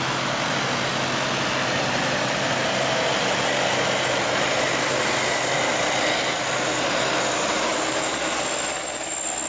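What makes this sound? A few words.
truck engine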